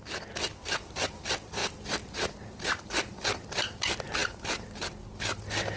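Hand salt mill being twisted, grinding salt in a quick, even rhythm of short grinding strokes, about four a second.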